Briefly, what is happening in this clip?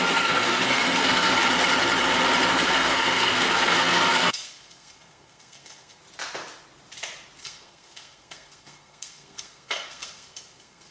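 Cordless drill boring a 1-inch hole through a cast-iron Dana 60 steering knuckle.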